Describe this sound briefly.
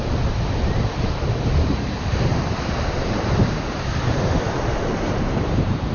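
Small waves breaking and washing in the shallows at a river mouth, with steady wind buffeting the microphone.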